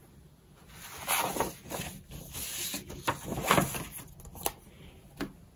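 Paper rustling as a large glossy fold-out brochure is folded up and turned back over, starting about a second in. It dies down with a couple of sharp paper clicks near the end.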